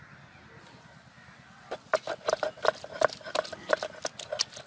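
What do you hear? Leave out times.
Stone roller rocked and knocked against a flat grinding stone (sil-batta), crushing chopped tomatoes into paste.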